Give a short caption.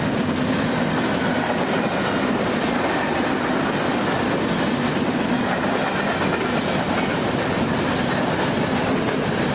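Union Pacific freight train of covered hopper cars rolling past at speed: a steady, unbroken noise of steel wheels on rail and passing cars.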